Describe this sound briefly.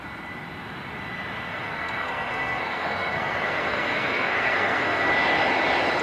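An Airbus A321 airliner's jet engines on landing approach, passing low overhead.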